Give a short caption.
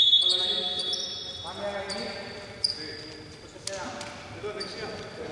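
Basketball bouncing on a hardwood court in a large, mostly empty hall, with players' voices.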